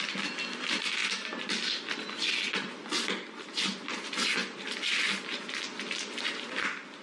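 Packing tape being peeled off a cardboard shipping box: a run of irregular crackling rips with a few sharp clicks, and the scrape of the cardboard flap being lifted.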